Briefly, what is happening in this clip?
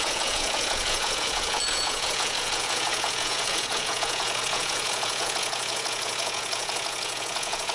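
Teletype typebar page printer running and printing, a fast, even mechanical clatter of typebars and printing mechanism over a low motor hum.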